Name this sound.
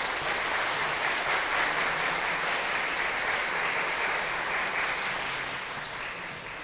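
audience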